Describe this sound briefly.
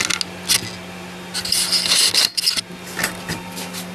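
Handling sounds: scattered light clicks and knocks with some rubbing, over a steady low hum.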